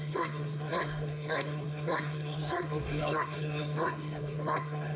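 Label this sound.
dog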